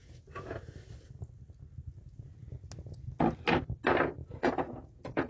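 A wooden board and a knife set down on a low wooden table: a brief rustle about half a second in, then about five sharp wooden knocks in quick succession in the second half.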